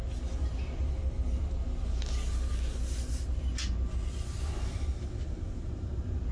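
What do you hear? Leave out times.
Low, steady rumble of a passenger rail car rolling along the track, heard from inside the car.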